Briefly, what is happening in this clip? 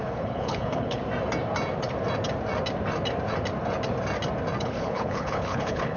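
A metal spatula repeatedly scraping and clanking against a karahi wok as chicken karahi is stir-fried, over a steady rushing noise from the burner and the sizzling pan.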